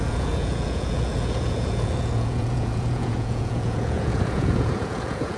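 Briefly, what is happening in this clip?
1985 Ruud central air conditioner's outdoor unit running: the Tecumseh compressor hums steadily under the whir of the condenser fan.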